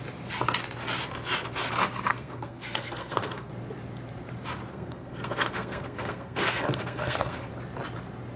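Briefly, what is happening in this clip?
Paper and cardboard rustling and scraping in irregular bursts as shadow-puppet cutouts and a paper backdrop are handled in a cardboard-box theatre, over a low steady hum.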